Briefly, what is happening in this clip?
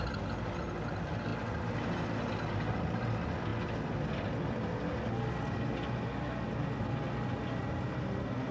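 Yanmar C60R tracked dumper's four-cylinder turbo diesel running steadily as the machine drives on its rubber tracks over gravel.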